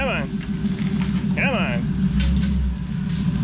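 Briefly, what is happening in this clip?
LS-swapped V8 in a 1957 Chevy Bel Air idling as the car rolls in at low speed.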